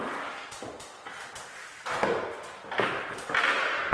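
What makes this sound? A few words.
wood boards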